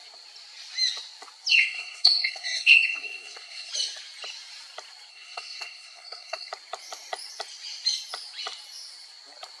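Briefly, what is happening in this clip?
Crimson-crested woodpecker pecking and chipping at bark, heard as runs of quick, light taps. Short, sharp falling chirps from birds are the loudest sounds, over a steady high-pitched whine.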